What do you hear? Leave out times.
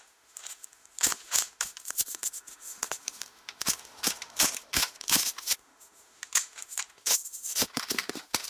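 Plastic car hubcap cracking and snapping as a bicycle is ridden over it, being broken into pieces.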